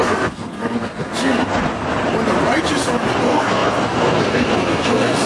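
Steady noise of a passing vehicle on the street, with low voices talking underneath.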